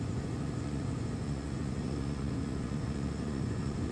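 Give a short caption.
Vehicle engine running steadily with road and tyre noise while driving up a mountain grade.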